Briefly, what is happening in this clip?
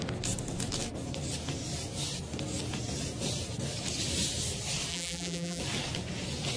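Close, soft wet squishing and crackling of hands working skincare product and foam over skin during a facial, a steady patter of tiny clicks and crackles.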